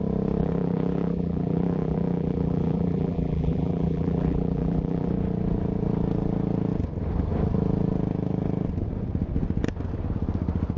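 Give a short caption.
Sport quad's engine running steadily under the rider while riding on sand.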